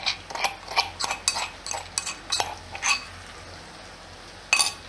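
A spoon tapping and scraping against cookware as ground garlic-chili chutney is spooned into a wok of frying potatoes: a quick run of short clicks for about three seconds, then one more sharp knock near the end.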